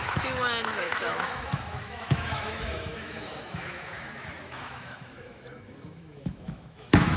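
A volleyball served with a single sharp hand smack near the end, the loudest sound. Before it, voices of players and onlookers in the gym trail off, with a few scattered thuds of a ball on the hardwood floor.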